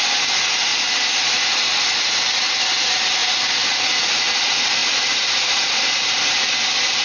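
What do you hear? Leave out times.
Sawmill band saw running steadily as its blade rips lengthwise through a teak log: a loud, even noise with a thin steady whine.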